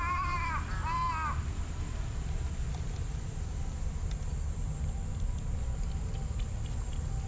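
A crow cawing three times in quick succession, each caw short and arched, over a steady low rumble.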